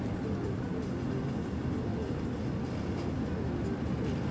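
Steady road and engine rumble of a moving car, heard from inside the cabin.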